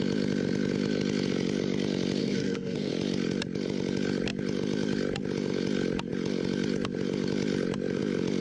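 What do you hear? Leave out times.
Stihl MS661 chainsaw cutting white fir.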